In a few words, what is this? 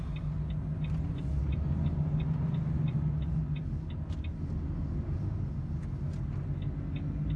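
truck engine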